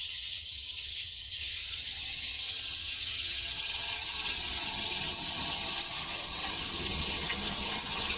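Pieces of chicken sizzling steadily on a round electric griddle plate.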